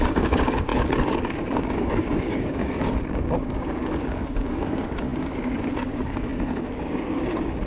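Cube Stereo Hybrid 160 electric mountain bike riding down a dirt trail: steady tyre noise and rumble on the ground, with frequent small clicks and rattles from the bike over bumps.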